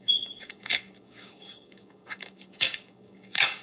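Folded paper being handled and creased by hand on a wooden table: a few separate sharp crinkles and taps, with a brief high squeak near the start and the loudest crack near the end.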